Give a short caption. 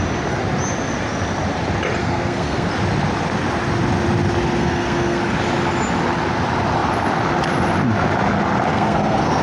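City street traffic noise.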